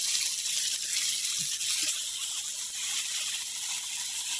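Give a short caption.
Cuttlefish sizzling in melted butter on a hot griddle pan: a steady high hiss with faint crackles.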